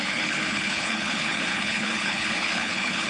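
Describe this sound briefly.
Electric food processor blending frozen strawberries, blackberries and milk into a smoothie.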